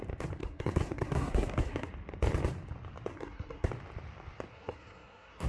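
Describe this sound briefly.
Fireworks going off in a rapid barrage of bangs and bursts.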